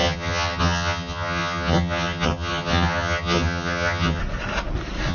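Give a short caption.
Small scissors snipping and trimming felt glued over a polystyrene pumpkin: a faint, irregular run of short cutting and rubbing scratches.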